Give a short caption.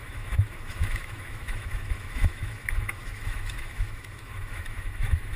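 Wind noise on the microphone of a mountain bike moving fast over a rough dirt trail. Irregular knocks and rattles come from the bike jolting over bumps and ruts.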